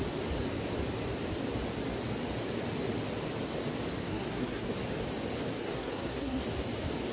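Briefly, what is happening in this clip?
Steady rush of water from a small cascade tumbling over rocks in a river.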